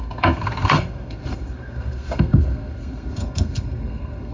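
A wooden cutting board set down on a countertop with two sharp knocks, followed by lighter knocks as a stainless steel bowl of soaking rice is placed on the board.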